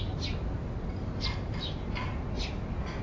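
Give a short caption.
Eurasian tree sparrows chirping.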